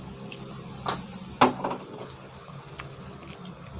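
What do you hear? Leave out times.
Sharp, separate clicks and clacks of green mussel shells knocking against each other and against a stainless steel bowl as mussels are picked out and pried open, about half a dozen over the stretch, over a steady low hum.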